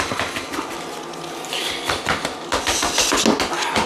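Hands patting and pressing a rolled dough log against a wooden board: a run of soft taps and knocks, quiet for the first second or so, with the loudest knock about three and a half seconds in.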